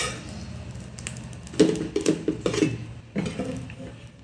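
Steel spatula scraping and clattering on a dosa tawa as a cooked egg dosa is lifted off the griddle, in a few separate scrapes: near the start, about two seconds in and again near three and a half seconds.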